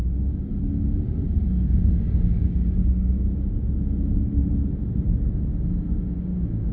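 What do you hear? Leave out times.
Car engine and road rumble heard from inside the cabin as the car pulls away and accelerates.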